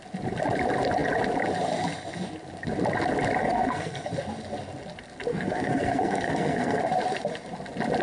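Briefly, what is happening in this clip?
Scuba diver's regulator heard underwater.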